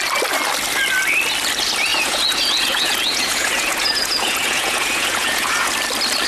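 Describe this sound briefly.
A small, fast woodland stream trickling and splashing steadily.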